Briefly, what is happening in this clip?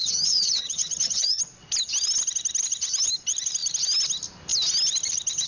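Dense, rapid chirping and twittering of many small songbirds, high-pitched and continuous, from a bird-lure recording played to draw small birds in.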